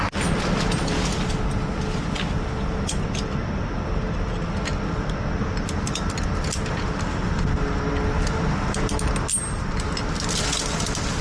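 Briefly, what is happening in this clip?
Stick-boom crane's engine running steadily.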